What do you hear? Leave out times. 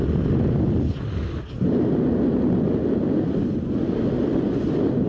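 Rushing airflow of a hang glider in flight buffeting a helmet camera's microphone: a loud, steady wind noise that dips briefly a few times.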